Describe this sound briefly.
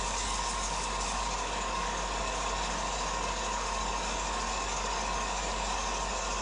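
An electric power tool motor running steadily.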